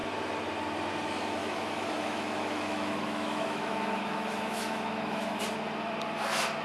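SMW passenger elevator running as the car travels up: a steady mechanical hum, with a second, lower tone joining about two and a half seconds in and a brief rush of noise near the end.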